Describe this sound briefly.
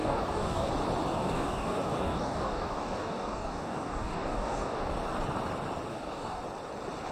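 Sea surf washing and breaking over shoreline rocks, a loud, steady rush of water.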